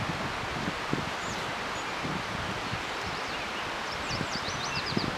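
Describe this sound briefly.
Steady rushing of wind through the trees.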